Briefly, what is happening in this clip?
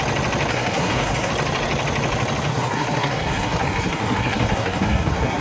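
Cummins X15 inline-six diesel in a Kenworth T680 idling steadily.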